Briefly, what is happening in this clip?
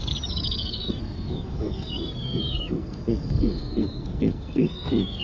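Snowy owl calls.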